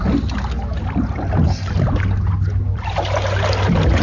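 Water lapping and slapping against the hull of a drifting fishing boat over a steady low rumble, with a few short knocks, the loudest about one and a half seconds in and near the end.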